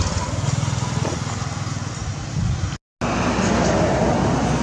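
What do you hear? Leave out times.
Outdoor background dominated by a low motor-vehicle engine rumble.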